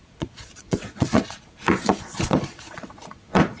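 Plastic Blu-ray cases and a cardboard slipcover handled close to the microphone: a run of sharp clicks, taps and rubs, loudest about two seconds in and again near the end.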